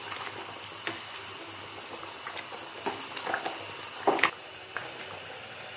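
Wooden spoon stirring thick chickpea gravy in a steel pan: soft squelching with scattered knocks of the spoon against the pan, the loudest about four seconds in, over a faint steady hiss.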